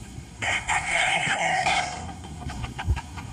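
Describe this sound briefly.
Young gamecocks (stags) crowing: two long crows, one after the other.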